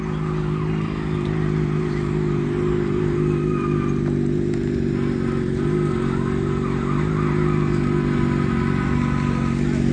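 Motorcycle engine running steadily close by, then revving up with its pitch rising near the end.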